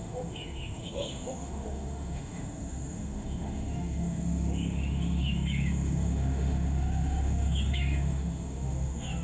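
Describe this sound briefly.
Red-whiskered bulbuls calling.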